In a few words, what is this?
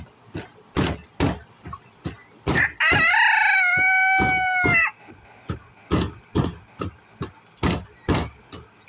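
rooster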